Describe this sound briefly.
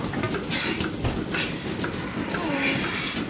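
Rotary milking parlour machinery running: a steady rumble from the turning platform and milking equipment, with several short hisses of air as teat cups go on.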